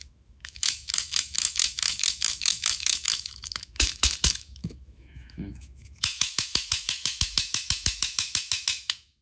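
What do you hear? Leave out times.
Battery-powered toy Thomas engine being tested.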